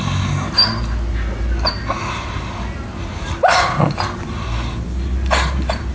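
A sleeping, dreaming dog breathing with soft snuffles about once a second, and one short, sharp snort about three and a half seconds in.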